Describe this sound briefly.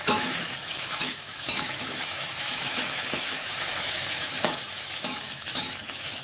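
Stir-fry of greens, egg and meatballs sizzling in a hot wok while a metal spatula stirs and scrapes it, with irregular clinks of the spatula against the pan.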